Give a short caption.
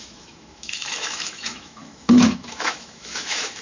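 A hand scoop scraping and digging through damp potting soil and wool pellets in a plastic tub, mixing a soil-block batch: irregular scrapes and rustles with a few dull knocks against the tub.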